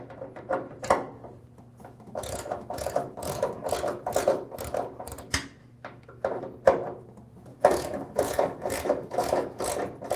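Socket ratchet with an extension and 1/2 inch socket clicking in quick runs as it is swung back and forth, loosening the bolts that hold a snow blower's auger housing to its frame.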